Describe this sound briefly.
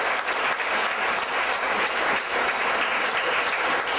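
Audience applauding.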